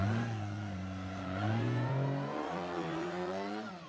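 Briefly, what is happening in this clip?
Rock-crawling buggy's engine revving under load on a steep rock climb. It runs steadily.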